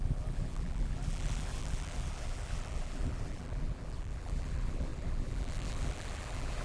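Sea waves washing onto a beach of rhodolith gravel, with the surf hiss swelling about one and a half seconds in and again about five and a half seconds in. Heavy wind rumble on the microphone runs underneath.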